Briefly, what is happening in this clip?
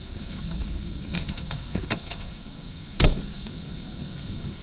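Approaching thunderstorm: a steady low rumble.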